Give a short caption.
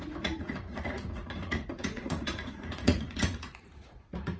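Irregular metallic clicking and clinking of hand tools, with ratchet-like clicks, as screws are worked out of an ABS pump unit's control module.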